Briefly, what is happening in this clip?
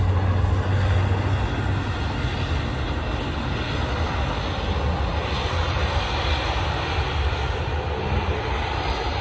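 Twin turboprop engines of a Dash 8 Q400 airliner running as it rolls along the runway, with a strong low hum.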